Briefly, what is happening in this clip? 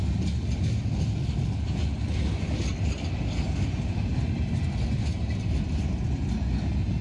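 Freight train rolling steadily past close by: flatcars and covered steel-coil cars, their wheels rumbling on the rails.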